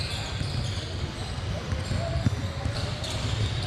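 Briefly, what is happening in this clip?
Basketball being dribbled and bounced on a hardwood gym floor, short sharp thuds scattered throughout, over indistinct chatter and the steady hum of a large gym.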